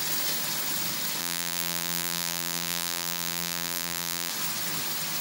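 Diced pork, onion, bell pepper and tomatoes frying in oil in a skillet: a steady, even sizzle with fine crackling.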